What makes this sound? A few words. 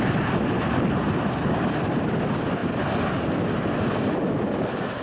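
jet airliner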